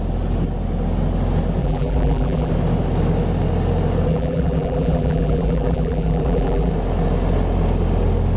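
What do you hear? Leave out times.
Atlas Copco XAHS236MD towable air compressor running steadily on its Mercedes OM904LA diesel engine, a loud even hum that keeps a constant pitch. The compressor is up to working pressure and making air.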